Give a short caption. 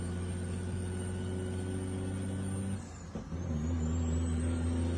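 Heavy truck's diesel engine pulling hard on the road, heard from inside the cab.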